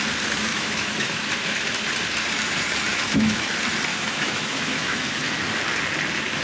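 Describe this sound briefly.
Battery-powered Plarail toy trains running on plastic track: a steady whirring, rattling noise of their small motors and wheels.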